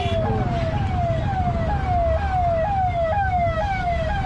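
Ambulance siren sounding close by in a fast repeating pattern: each note jumps up and glides down, about two a second, over a low traffic rumble.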